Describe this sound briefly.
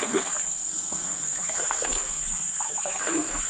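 Irregular water splashing as a hooked small hampala barb (sebarau) thrashes at the surface while being reeled in, over a steady high insect buzz.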